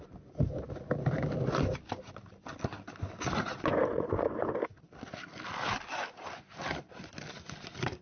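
Cardboard trading-card blaster box being opened by hand, with its flaps pulled open and the paper-sleeved relic card and packs slid out: irregular rubbing, scraping and crinkling of cardboard and paper, with a sharp snap about one and a half seconds in.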